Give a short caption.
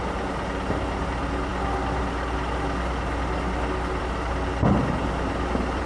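Distant fireworks bursting.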